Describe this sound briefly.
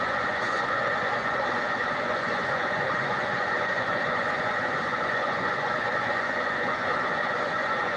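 Air spray gun spraying PU clear sealer, a steady, unbroken hiss and whine of compressed air.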